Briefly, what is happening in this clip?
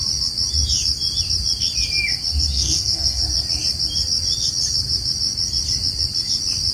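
Steady, high-pitched trilling of insects.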